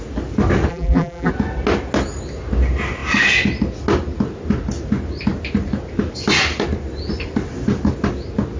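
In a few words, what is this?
paintbrush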